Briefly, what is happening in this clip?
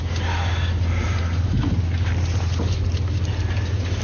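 Fishing boat's engine running with a steady low hum.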